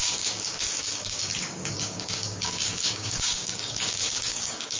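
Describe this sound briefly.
Whole cumin seeds and dried red chillies sizzling and crackling in hot mustard oil: the tempering (phoron) stage of a curry.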